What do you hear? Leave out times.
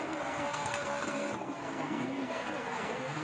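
Drift cars' engines revving hard, rising and falling over and over as the drivers work the throttle, with tyres squealing as the cars slide sideways.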